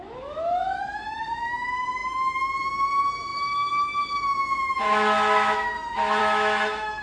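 Fire truck siren winding up, rising in pitch over about four seconds, then slowly winding down. Two blasts of the truck's horn sound over it about five and six seconds in.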